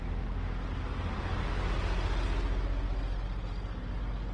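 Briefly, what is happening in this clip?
1949 Chevrolet 3800 truck's 235 cubic-inch inline-six driving past.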